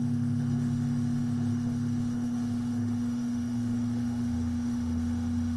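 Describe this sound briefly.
Steady hum.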